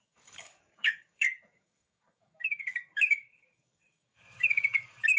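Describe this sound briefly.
Yellow-vented bulbul calling: bright, bubbly chirps in short phrases.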